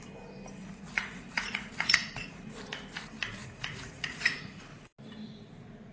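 Wooden rolling pin rolling out a folded stuffed paratha on a granite countertop: a quiet run of about a dozen sharp clicks and knocks as the pin and hands work the dough against the stone.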